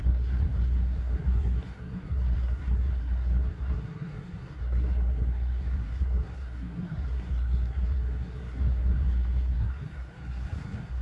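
Low, gusty rumble of wind buffeting the microphone, swelling and dropping away every second or two.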